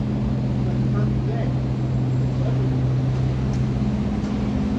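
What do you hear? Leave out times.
Downtown street ambience.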